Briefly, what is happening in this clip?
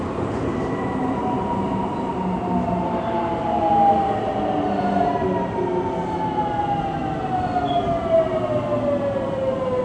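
Seibu 6000 series electric train braking into a station.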